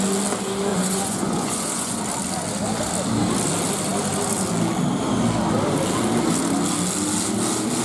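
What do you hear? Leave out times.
Demolition derby cars' engines running and revving together in the arena, a dense steady drone whose pitch rises and falls as drivers rev, with crowd chatter mixed in.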